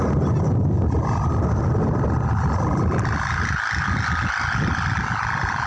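Wind buffeting an outdoor microphone in a loud, uneven low rumble, with a steady higher hum that strengthens about halfway through.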